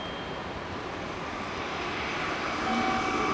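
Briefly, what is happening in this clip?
Meitetsu 2200 series electric limited express running through a station at high speed on rain-soaked track.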